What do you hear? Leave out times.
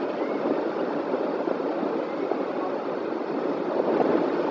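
Wind blowing over the nest-box webcam's microphone high on a building: a steady rushing noise.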